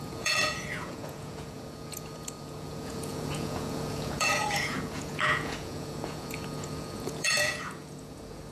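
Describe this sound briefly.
Metal serving spoon and fork clinking against ceramic plates and a serving bowl while food is dished out: about six separate clinks spread out with pauses, each ringing briefly.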